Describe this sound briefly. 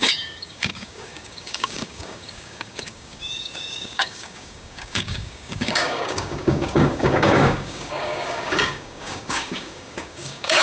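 Clamshell post-hole digger jabbing into the ground: a scattering of sharp, irregular thuds and scrapes.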